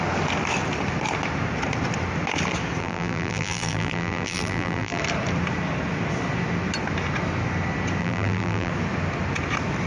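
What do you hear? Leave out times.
Scattered sharp clicks and taps of a screwdriver and hands on the hard plastic housing of a beam sensor as it is screwed and pressed onto a metal post.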